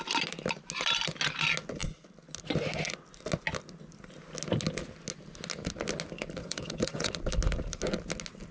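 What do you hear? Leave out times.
Handling noise from a glass mason jar, its metal lid and a spoon: the lid unscrewed and set down, ground chaga spooned and tapped into a black metal press pot. Many small clicks, clinks and scrapes.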